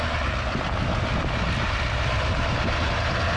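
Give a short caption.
Pickup truck running while it tows a stock trailer.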